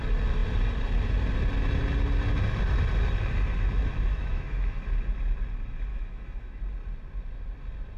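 Chevrolet Corvette C7's V8 engine running hard at track speed, heard inside the cabin over wind and tyre noise. The engine note falls away after about five seconds.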